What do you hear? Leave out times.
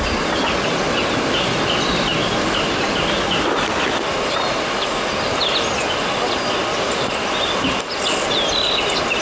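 Wild birds singing and calling.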